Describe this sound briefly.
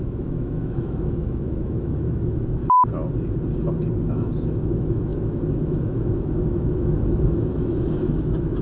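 Low rumble of a car running, growing steadily louder.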